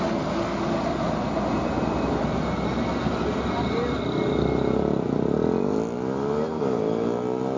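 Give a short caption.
Heavy road traffic passing close by: truck engines and tyres.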